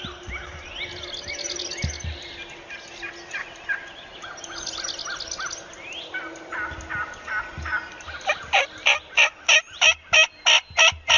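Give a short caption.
Wild turkeys calling.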